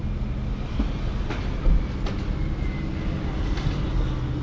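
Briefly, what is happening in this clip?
Street ambience with a motor vehicle engine running steadily.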